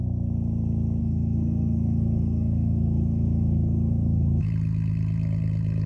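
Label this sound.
truck engine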